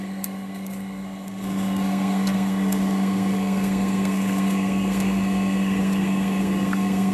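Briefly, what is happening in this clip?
Steady hum of a freezer separator machine running. Scattered light clicks and scrapes come from a plastic separator card prying a frozen phone frame off its screen. The hum dips and comes back a few times.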